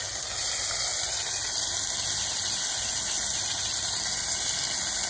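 Catfish fillets and vegetables sizzling steadily in hot oil in a skillet.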